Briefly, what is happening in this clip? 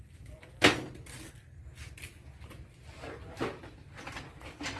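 Plates and bowls being handled on a wooden table: a few scattered sharp knocks and clinks over a low steady hum.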